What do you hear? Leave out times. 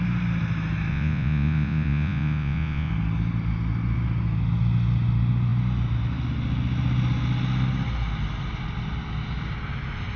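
Heavy diesel engines of earthmoving machinery running.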